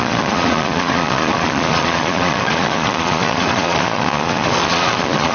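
Case CX350D tracked excavator's diesel engine running steadily under working load as the boom slowly moves a suspended load.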